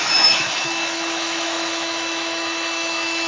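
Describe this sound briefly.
Ryobi high-volume, low-pressure inflator running steadily, blowing air into an inflatable kayak's chamber through a valve adapter: a steady motor whine.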